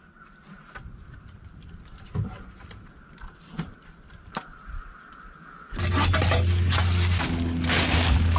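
A few faint knocks of wood on wood, then about six seconds in, loud crunching footsteps through dry fallen leaves with rumbling handling noise from the carried camera.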